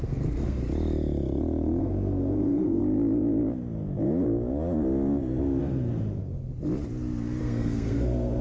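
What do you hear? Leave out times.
KTM SX-F 250's single-cylinder four-stroke motocross engine being ridden hard: the note climbs and falls again and again as the rider opens the throttle, shifts and rolls off, with a few brief dips where the throttle is shut.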